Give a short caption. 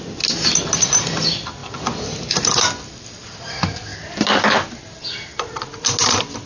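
Scattered clicks and knocks of a drill press chuck being handled and turned by hand as a homemade sanding bit is fitted into its jaws. The bit is a drill bit sleeved in hose and sandpaper. About eight or nine separate clicks come at uneven intervals, with no motor running.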